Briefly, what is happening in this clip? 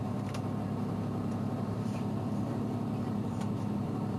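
Mercedes-Benz Citaro C2 city bus engine idling steadily while the bus stands still.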